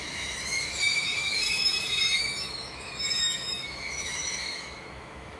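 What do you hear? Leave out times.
Freight wagon wheels of a passing works train squealing on the rails. There are several high-pitched squeals at once.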